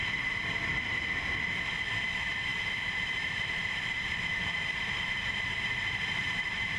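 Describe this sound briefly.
Jet turbines running at idle, giving a steady, high-pitched whine that holds unchanged throughout.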